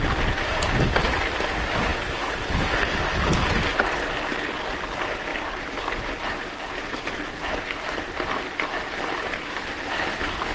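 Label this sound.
wind noise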